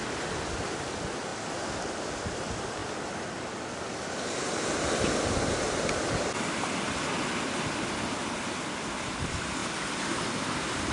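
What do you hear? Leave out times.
Ocean surf breaking and washing along the shore, with wind.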